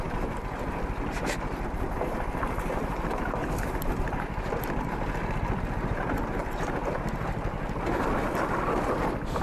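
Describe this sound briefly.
Hero Splendor motorcycle's small single-cylinder engine running while the bike rides over a rough, rocky trail, with frequent knocks and rattles from the stony ground.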